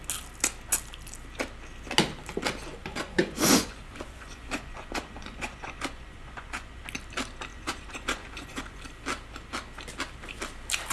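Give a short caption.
Close-up mouth sounds of a person chewing a bite of spicy stir-fried instant noodles.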